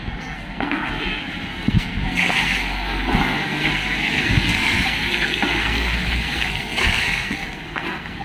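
Shallow water splashing and sloshing as people wade through it and grab for tilapia by hand, loudest from about two to seven seconds in, with a few sharp slaps of water before that.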